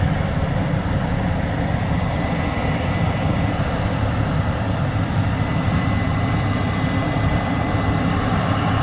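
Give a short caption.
Steady mechanical hum with a few held tones, like heavy machinery or an engine running.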